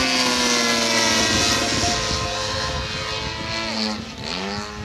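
Radio-controlled aerobatic airplane flying overhead, its motor and propeller sounding loudest about half a second in as the pitch slowly falls. About four and a half seconds in, the pitch dips sharply and climbs straight back up.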